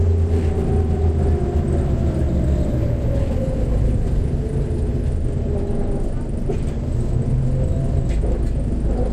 Trackless Trolley
Recording inside the trolleybus during its movement.The recording was made on a smartphone Xiaomi Mi 10t Pro.
electric, transport, trolleybus, urban